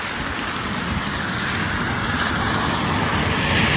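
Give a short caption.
Cars passing on a wet road, their tyres hissing as each one swells up and fades.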